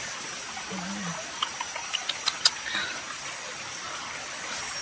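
Forest insects keeping up a steady high drone, with a few light clicks and ticks between about one and three seconds in.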